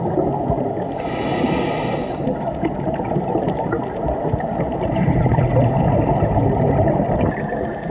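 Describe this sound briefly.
Scuba regulator breathing underwater.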